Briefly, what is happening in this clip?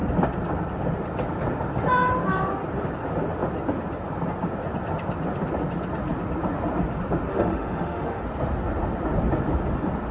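Steady running noise of a diesel-hauled passenger coach on the move, heard from an open carriage window: wheels rumbling on the rails.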